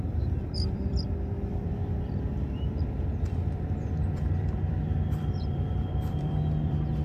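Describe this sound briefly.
Steady low rumble with a faint motor-like hum that slides slowly in pitch throughout, and a few faint high chirps.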